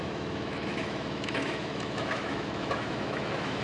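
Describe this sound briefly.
Diesel engines of a long-reach demolition excavator and a small loader running steadily under load, with repeated crunching and clattering of masonry and rubble breaking and falling.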